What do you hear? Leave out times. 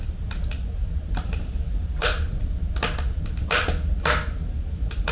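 Fire in a home fireplace crackling: irregular sharp pops and snaps, a few much louder than the rest, over a low steady rumble.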